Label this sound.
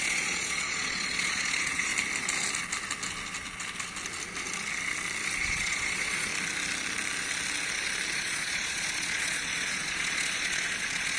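Stirling engine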